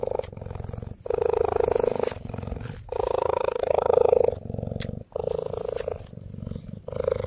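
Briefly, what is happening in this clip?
Domestic cat purring loudly close to the microphone.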